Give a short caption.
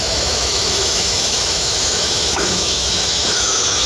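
Compressed air hissing steadily from a CNC router's automatic tool-measuring cycle, blowing the tool clean before it is measured.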